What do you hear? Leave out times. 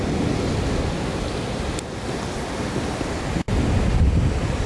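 Heavy rain pouring down with strong wind gusting through the trees.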